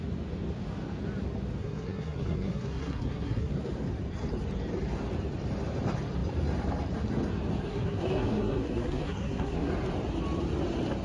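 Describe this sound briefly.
Freight train's covered hopper cars rolling across a grade crossing.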